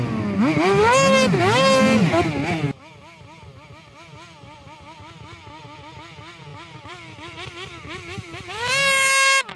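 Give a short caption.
Two-stroke snowmobile engines, one a Ski-Doo close by, rising and falling in pitch as the sleds manoeuvre.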